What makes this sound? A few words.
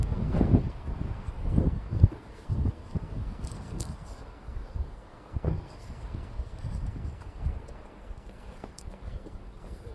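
footsteps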